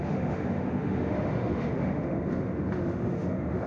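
A steady low background hum, with a few light clicks and scrapes of a bowl against a wok as stir-fried lettuce and mushrooms are scooped out.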